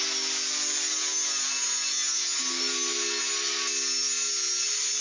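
Angle grinder running with an abrasive disc pressed against a rusty steel square tube: a steady, hissing grind over a constant low motor hum, the pitch shifting slightly about halfway through.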